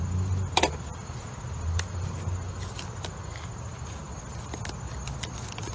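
Bark being pried and flaked off a rotting log by hand: scattered small cracks and snaps, the sharpest about half a second in, over a steady high-pitched insect trill.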